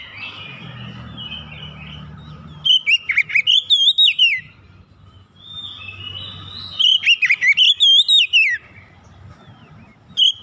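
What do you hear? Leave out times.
Oriental magpie-robin singing.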